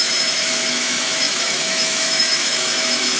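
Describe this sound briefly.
Shark Navigator Swivel upright vacuum cleaner running steadily on carpet, with a steady high whine over its motor noise.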